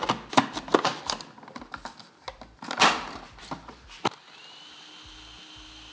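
Plastic clicks and knocks as a food processor's bowl and lid are handled, then, about four and a half seconds in, its motor starts with a short rising whine and runs steadily, chopping garlic, pimento peppers, culantro and ginger into green seasoning.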